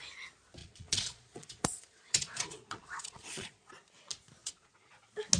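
A dog panting close by in short, quick breathy bursts, with a single sharp click a little under two seconds in.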